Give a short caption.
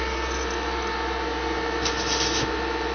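Electric arc welding on a steel heating pipe: about a dozen short bursts of crackling hiss as the arc is struck and held, over a steady electrical hum.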